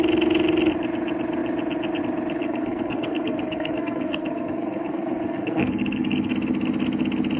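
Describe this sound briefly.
Stepper motors of a MakerFarm Prusa i3 3D printer whining as the print head traces the first layer.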